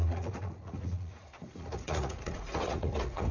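Pigs grunting, short repeated grunts that come more often in the second half, over a low rumble.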